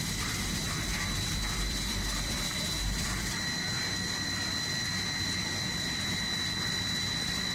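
Snack pellet forming and cutting machinery running, a steady mechanical noise with a constant high-pitched whine. A low rumble underneath drops away about three and a half seconds in.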